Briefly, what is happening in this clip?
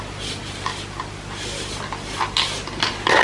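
Small clicks and rustles of a baby handling and mouthing a small plastic toy.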